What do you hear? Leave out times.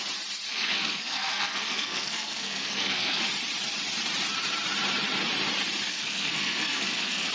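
Maka PA37 CNC profile machining centre notching a long aluminium profile.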